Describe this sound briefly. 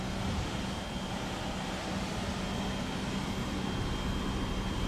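Pressure washer spraying a jet of water onto a boat hull, rinsing it down: a steady loud hiss of spray with the machine's hum underneath. The sound changes abruptly several times.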